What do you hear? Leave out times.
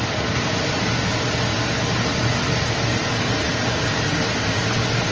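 Steady hum and rushing noise of a running fan, over masala paste frying in oil in an iron kadai.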